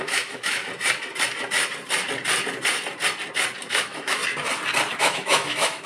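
Peeled bottle gourd (lauki) being grated on a stainless-steel box grater, rasping in quick, even strokes, about three a second.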